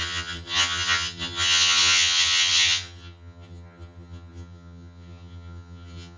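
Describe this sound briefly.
The domed bottom of an aluminium drink can being rubbed on 240-grit sandpaper.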